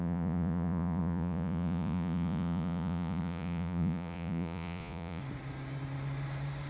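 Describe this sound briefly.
Mitsubishi Lancer Evolution IV's turbocharged 4G63 four-cylinder accelerating hard through the gears, heard from inside the cabin: the engine note climbs steeply, with gear changes breaking it off and restarting it several times.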